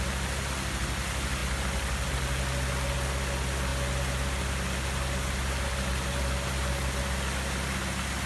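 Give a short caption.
Water from a ring fountain's many jets and tall central jet splashing steadily into its basin, over a steady low mechanical hum.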